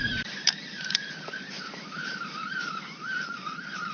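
Spinning reel being cranked to retrieve a weighted line with a fish on it, its gears giving a whine that wavers with each turn of the handle. Two sharp clicks about a second in, and wind rumbling on the microphone for the first half second.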